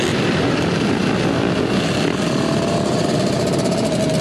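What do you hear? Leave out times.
Many dirt bike and ATV engines running together, with the rider's own dirt bike engine close by; a dense, continuous engine noise.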